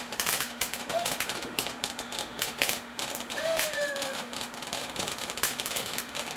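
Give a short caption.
Pyro Fan ground fountain firework spraying sparks.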